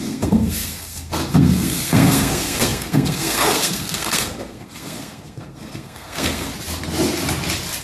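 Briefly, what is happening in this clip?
Large cardboard carton being handled, with rustling and scraping of cardboard and plastic strapping bands, and sharp snaps as the bands are cut through.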